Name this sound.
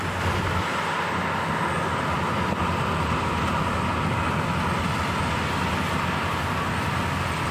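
combine harvester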